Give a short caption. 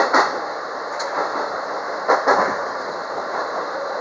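213 series electric train heard from inside the front car: wheels clicking over rail joints in pairs under a steady running rumble. The pairs come further apart and grow softer as the train slows into the station.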